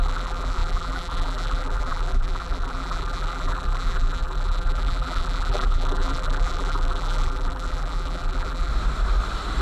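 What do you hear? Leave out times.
Whitewater rapids of a mountain river rushing steadily, with a deep rumble of wind buffeting the microphone.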